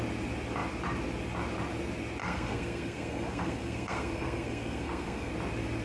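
Spatula knocking and scraping against a nonstick pan as rice flour and hot water are stirred into idiyappam dough: faint irregular taps, two sharper ones about two and a half and four seconds in, over a steady low hum.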